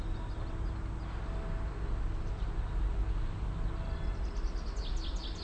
unna, breitenbach areal, at the railway tracks
eight o'clock in the morning of a sunny spring day, the church bells of the town in the distance - trains passing by - announcements of the near station in the distance
soundmap nrw - social ambiences and topographic field recordings
hellweg, breitenbach gelände, 19 April 2010, ~12:00